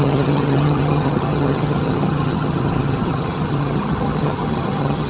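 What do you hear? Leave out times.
Car engine and tyre noise heard inside the cabin while driving at highway speed.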